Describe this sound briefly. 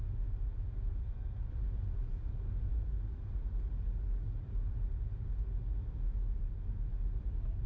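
Steady low rumble of a car driving on a road, engine and tyre noise without changes in speed.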